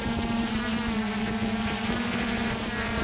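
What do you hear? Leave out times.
DJI F450 quadcopter's brushless motors and propellers buzzing steadily, heard from the GoPro mounted on the drone, with wind rushing over the microphone.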